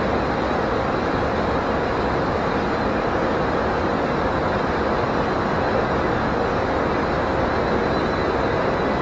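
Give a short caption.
Steady, unbroken ambient noise inside a train station hall: a dense low rumble and hum with a few faint steady tones, and no distinct events.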